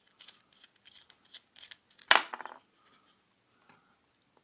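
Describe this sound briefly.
Scattered light clicks and taps of small parts and tools being handled on a workbench.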